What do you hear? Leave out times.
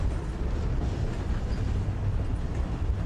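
Freight train's boxcars and covered hoppers rolling past on the rails, a steady low rumble.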